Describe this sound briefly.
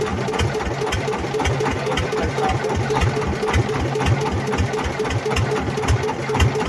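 Small fishing boat's engine idling with a steady, even low pulse.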